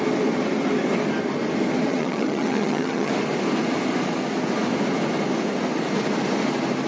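Steady, loud machinery noise inside the machine room of a running three-phase electric locomotive of the WAG9/WAP7 class.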